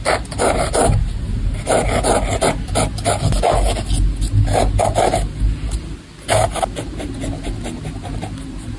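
Mechanical pencil with 2B lead scratching across sketchbook paper in quick, short hatching strokes, coming in clusters and growing fainter over the last couple of seconds.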